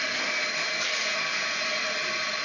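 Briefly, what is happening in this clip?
Toilet cistern refilling after a flush: a steady hiss of water running in, with a faint steady tone from the fill valve.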